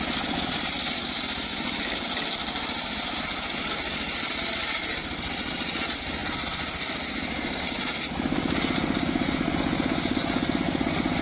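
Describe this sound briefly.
Homemade engine-driven circular sawmill running and ripping logs into boards.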